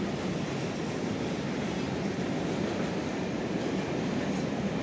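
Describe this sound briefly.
Freight train of tank wagons and open wagons rolling past, a steady noise of wagon wheels running on the rails.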